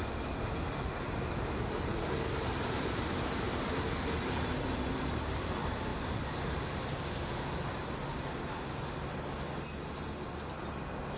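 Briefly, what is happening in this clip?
Passenger train behind an Alsthom diesel-electric locomotive pulling into a station, carriages rumbling past on the rails.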